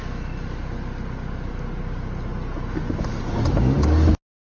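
Car engine idling with a steady low hum, then revving up, rising in pitch, about three and a half seconds in; the sound cuts off suddenly near the end.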